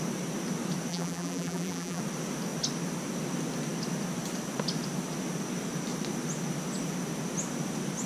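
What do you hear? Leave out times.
Steady high-pitched insect drone, with scattered faint short ticks and chirps over a low, even background hiss.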